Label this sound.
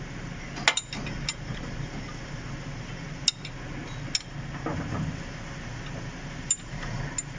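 metal clicks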